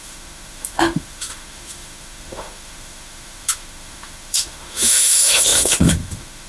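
Handling and drinking from a flip-top plastic tumbler: a few light clicks and taps of the lid, a sharper click about half a second in, a short breathy rush of air near six seconds, then a low thud as the tumbler is set down.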